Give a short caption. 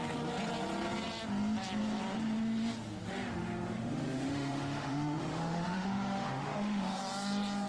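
Several hatchback race cars running hard on a dirt autocross track, their engines revving up and falling back with several engine notes overlapping.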